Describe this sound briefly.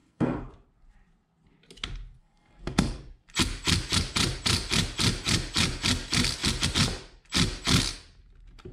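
Cordless impact driver hammering on the bolts of a Hydro Gear hydraulic drive pump in two long runs of fast, even rattling strokes, with a few shorter bursts. Separate sharp knocks of metal parts on the bench fall between the runs.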